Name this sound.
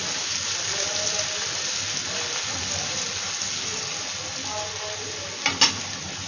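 frying food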